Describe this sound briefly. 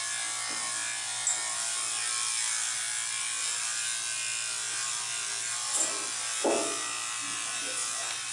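Electric pet grooming clippers with a guide comb running steadily while clipping a Shih Tzu's leg coat, with a few light clicks.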